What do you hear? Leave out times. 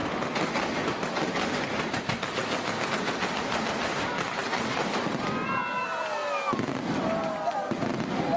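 Fireworks going off in a dense, continuous rapid crackle of small bangs from fountains and crackling stars.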